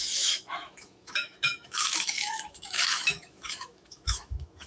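Crisp crunching and rustling of a romaine lettuce leaf handled close to the microphone, in several short bursts, with light clinks of cutlery and dishes.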